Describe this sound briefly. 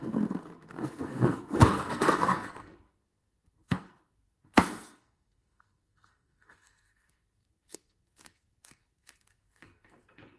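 Hands squeezing and squishing a rubber balloon and wet slime in a glass bowl: three long noisy bursts of handling, with a few sharp clicks between and faint fiddling noises in the quieter stretches.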